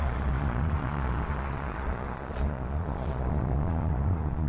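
Sea surf breaking and washing over a shingle beach: a steady rushing noise with a strong low rumble.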